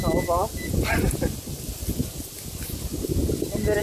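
A dog giving two short, high yelps in quick succession about half a second in.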